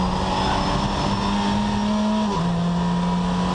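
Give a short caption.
VW Fun Cup race car's engine heard from inside the cockpit, pulling under load with road and wind noise.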